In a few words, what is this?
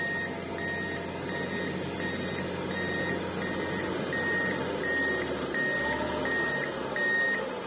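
reversing alarm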